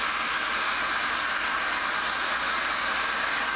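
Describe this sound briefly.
Handheld electric hair dryer running steadily, blowing warm air over a freshly coated sheet of print paper to dry the sensitizer.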